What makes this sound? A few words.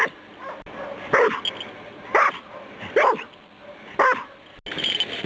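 dog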